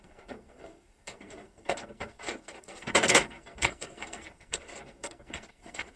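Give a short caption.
Pliers tightening the loose nut and bolt of a steel almirah's door-handle mechanism: scattered metallic clicks, scrapes and knocks against the sheet-steel door.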